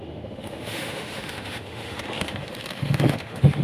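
Wind and handling noise on the microphone, with two dull thumps about three seconds in.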